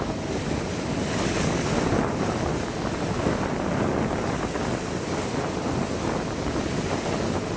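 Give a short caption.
Sea water rushing and splashing along the hull of a moving boat as it pushes a bow wave, with wind buffeting the microphone.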